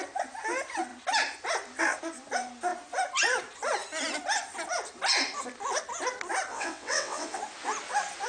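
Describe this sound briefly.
A litter of two-week-old hovawart puppies whining and squeaking almost without pause, many small voices overlapping, with a few sharper, louder yelps.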